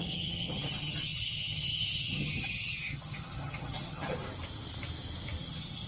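Refrigerant hissing from a car A/C line fitting that is being tightened with a wrench, the fitting not yet tight enough. The hiss is steady, narrows about three seconds in, and has a low steady hum beneath it.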